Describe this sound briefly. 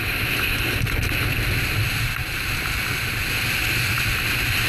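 Wind rushing over the microphone and skis scraping across packed snow on a downhill run.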